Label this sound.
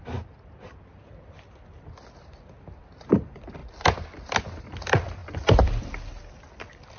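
hand saw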